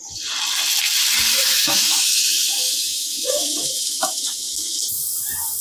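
Batter-coated raw banana slice sizzling in hot oil on a dosa tawa: the hiss swells about half a second in as the slice goes into the oil, then slowly eases, with a few sharp crackles.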